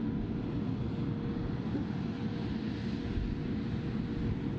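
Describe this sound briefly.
Fendt Vario 820 TMS tractor's diesel engine working under load, driving a Dragone butterfly mulcher through a cover crop.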